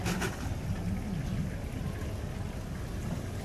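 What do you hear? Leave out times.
Battered chicken pieces deep-frying in large woks of hot oil, sizzling and bubbling steadily.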